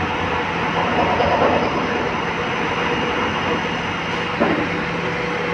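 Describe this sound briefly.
CNC lathe running with the spindle and chuck turning at speed while a turret-held drill cuts at the centre of the workpiece: a steady machine hum carrying several steady tones.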